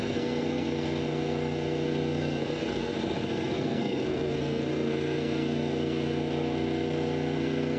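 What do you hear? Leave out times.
2015 Yamaha R1M crossplane inline-four engine breathing through an Akrapovic exhaust, running at fairly steady revs with small rises and falls.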